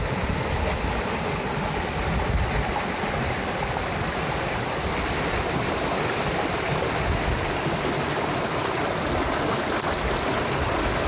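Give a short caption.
Flood-swollen muddy stream rushing and churning over rocks and through grass: a steady, unbroken rush of water.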